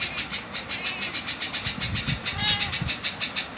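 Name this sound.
chirping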